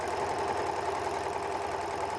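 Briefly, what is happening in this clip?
W6 N454D overlock machine running at steady speed, stitching a gathering seam through cotton fabric with the differential feed raised.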